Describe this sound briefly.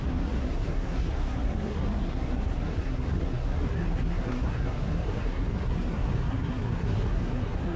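Wind blowing across the microphone as a steady low rumble, over choppy river water slapping against a pier, with a few faint splashes.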